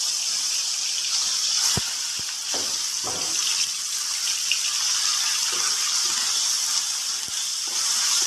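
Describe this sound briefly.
Meat pieces sizzling in hot oil in an aluminium wok, a steady hiss, with now and then the knock and scrape of a wooden spatula stirring them against the pan.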